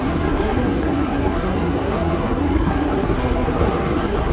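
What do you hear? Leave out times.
Two LiuGong 6122E single-drum soil rollers driving slowly over compacted soil, their diesel engines running with a steady low drone.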